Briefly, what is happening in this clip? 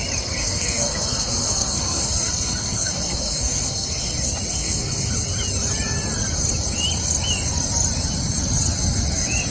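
Evening chorus of crickets and other insects: a steady, high, continuous trilling. Scattered short bird chirps sound over it, with a low rumble underneath.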